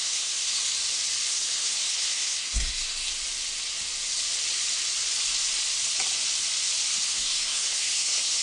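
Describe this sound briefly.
Flour-coated chicken strips deep-frying in vegetable oil in a Dutch oven.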